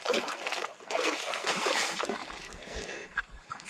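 Water splashing and lapping against the side of a canoe, with irregular small knocks.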